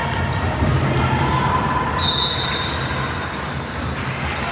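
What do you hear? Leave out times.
Basketball game echoing in a gym.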